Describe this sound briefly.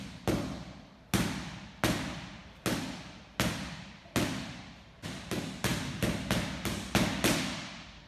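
Boxing gloves smacking into focus mitts, one sharp slap per punch. A quick four-punch combination opens.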